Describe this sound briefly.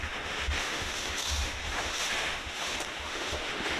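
Water sloshing and splashing as a wader moves through a shallow slough and a dog swims, with dry reeds rustling close by and wind rumbling on the microphone.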